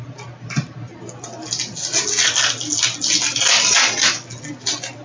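Foil wrapper of a trading card pack being torn open and crinkled by hand: a run of crackling rustles from about one and a half seconds in, after a single soft click about half a second in.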